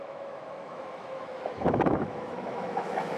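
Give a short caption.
Electric commuter trains running into the station, a Tokyo Metro 9000 series with Mitsubishi IGBT-VVVF inverter alongside a Tobu 50070 series.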